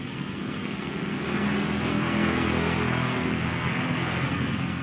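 A motor vehicle's engine running close by, growing louder about a second in and easing off toward the end, as if passing.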